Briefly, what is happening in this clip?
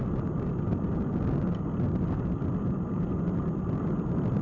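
Steady low rumble of wind and road noise on the microphone of an action camera riding on a moving bicycle.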